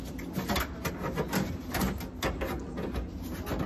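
Irregular metallic clicks and scrapes, a few a second, from a hand tool working at a car's rusted sheet-metal floor pan during floor-pan removal, over a steady low shop hum.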